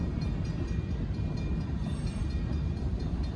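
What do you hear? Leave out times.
Freight cars of a Union Pacific grain train, covered hoppers, rolling past at a grade crossing: a steady, loud rumble of steel wheels on rail. A thin high tone comes and goes above it.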